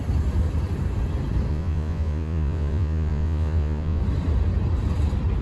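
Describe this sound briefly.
Slow freight train's cars, covered hoppers and tank cars, rolling past on steel wheels: a steady low rumble on the rails.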